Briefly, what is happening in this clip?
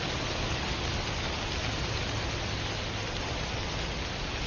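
Steady rain falling on a surface, an even hiss that slowly fades.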